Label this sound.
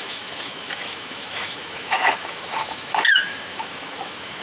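gas torch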